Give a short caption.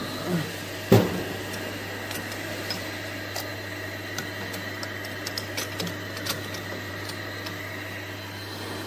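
Steady hum of factory machinery.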